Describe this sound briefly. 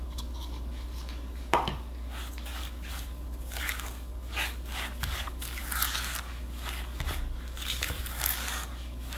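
Silicone spatula working cream cheese in a glass bowl.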